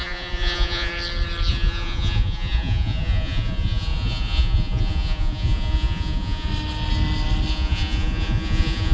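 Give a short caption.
Experimental VTOL tailsitter RC model airplane flying overhead, its motor and propeller giving a steady buzzing tone.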